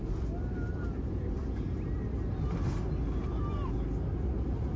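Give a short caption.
Airbus A320neo cabin noise through landing.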